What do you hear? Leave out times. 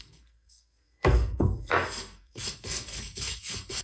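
Cordless drill running as it bores an 8 mm hole through a wooden drill-guide block.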